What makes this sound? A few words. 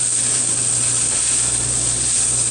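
frying food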